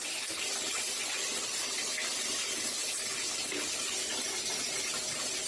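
Bathtub tap running, water pouring steadily into a partly filled tub, with a few brief splashes along the way.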